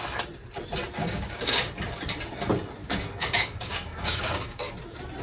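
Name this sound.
spatula stirring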